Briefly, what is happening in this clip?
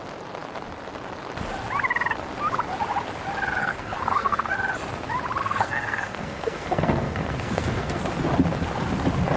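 Turkeys calling again and again in short, high-pitched yelps and chirps, over the steady hiss of falling rain.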